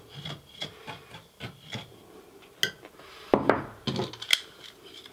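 Primer dauber swabbing purple PVC primer onto PVC drain fittings: a run of short rubbing strokes, then a few louder clicks and knocks as the plastic parts are handled, a little after the halfway point.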